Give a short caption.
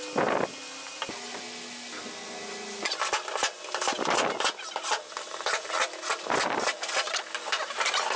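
Cordless drill driving screws through pine battens into pallet-wood boards, with clusters of sharp knocks and clicks as the wood is handled.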